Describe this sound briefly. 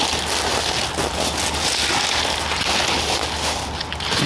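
Irregular crackling and rustling of dry leaf litter and twigs, with sharp snaps, as a person walks about and handles a dead branch.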